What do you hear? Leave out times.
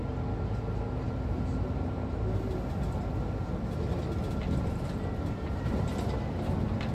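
Mercedes-Benz Citaro C2 city bus under way, heard from inside the cabin: a steady engine and road rumble with a shifting drivetrain hum, a thin steady whine, and scattered knocks and rattles.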